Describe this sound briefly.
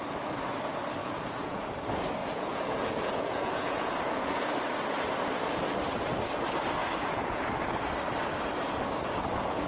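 A BNSF freight train led by GE ES44C4 diesel-electric locomotives passes.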